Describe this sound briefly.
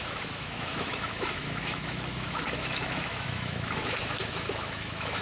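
Water buffaloes wading and wallowing in a muddy pond: water sloshing and splashing, with scattered short sharp splashes and drips over a steady low rumble.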